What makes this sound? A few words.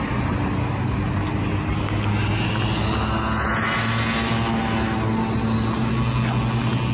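engine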